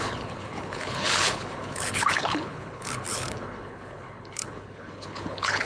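A hooked fish splashing at the surface of a pond as it is reeled in on a rod: a string of short, separate splashes a second or so apart.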